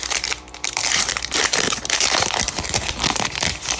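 Foil trading-card pack being torn open by hand and its metallic wrapper crinkled as it is pulled apart: a dense run of crackling and crinkling, loudest in the middle.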